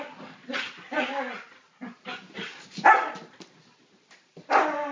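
Two dogs barking in rough play: a string of short, pitched barks, several in quick succession, a lull near four seconds, then a longer drawn-out bark near the end.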